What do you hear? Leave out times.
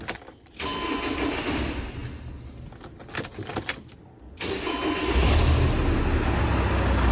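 A VW Crafter 2.5 TDI five-cylinder diesel engine being started after its timing belt and water pump were replaced.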